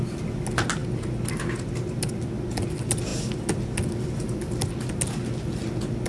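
Irregular light clicks of typing on a computer keyboard, over a steady low hum.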